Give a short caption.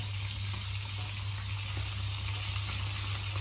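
Whole frogs frying in oil in a steel wok, a steady sizzle, with a few light clicks of the spatula against the pan.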